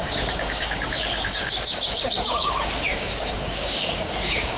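Tropical forest birds and insects calling: a rapid series of about eight high chirps around one and a half seconds in, a fast trill, and scattered short falling calls over a steady background hum.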